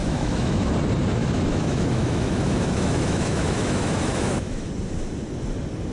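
Ocean surf breaking and washing in loud, steady rushing whitewater, with wind on the microphone. About four and a half seconds in it drops suddenly to a quieter, even wash of waves.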